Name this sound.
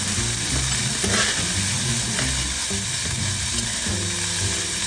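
frying food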